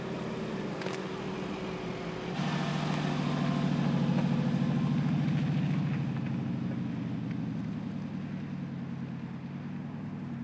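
Mercedes-Benz G 500's 4.0-litre twin-turbo V8 running at low revs as the SUV crawls over a dirt off-road track, with tyre noise on the dirt. The engine note swells about two seconds in and slowly fades again.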